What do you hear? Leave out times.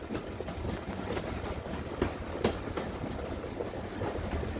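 Steam-hauled heritage train running along the line, heard from an open carriage window: the steady rumble and clickety-clack of the coach wheels over the rail joints.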